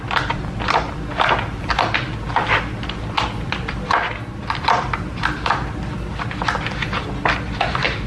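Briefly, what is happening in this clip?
Punched cardstock pages being pressed onto the plastic discs of a disc-bound planner.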